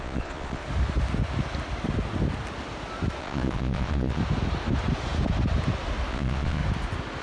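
Wind gusting across the phone's microphone, an uneven low rumble and buffeting.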